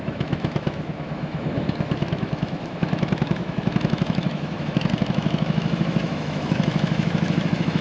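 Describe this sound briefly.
A wooden river ferry's motor running with a steady drone during the crossing.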